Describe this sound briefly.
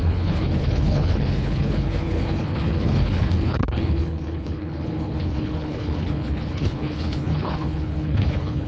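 Scania bus's engine and drivetrain running while the bus is under way, heard inside the passenger cabin as a steady low drone with a held hum.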